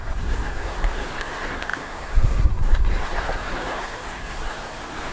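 Wind rumbling on the microphone outdoors by the water, loudest about two seconds in, over a steady hiss.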